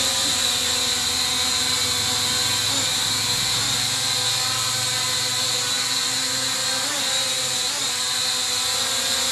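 Small JY019 quadcopter drone in flight, its propellers whining steadily with a few brief wavers in pitch.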